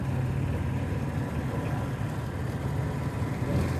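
John Deere Gator utility vehicle's engine running steadily with a low hum as it drives along at an even speed.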